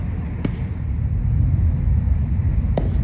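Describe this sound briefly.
A pitched baseball popping into the catcher's mitt.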